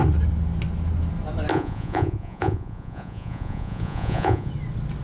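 Meat cleaver chopping raw chicken on a thick round wooden chopping block: five sharp strikes, three of them in quick succession in the middle.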